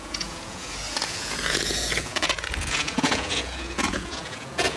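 Footsteps scuffing on a gritty tarmac driveway close to a ground-level microphone, a step about every three-quarters of a second in the second half, over a low steady rumble.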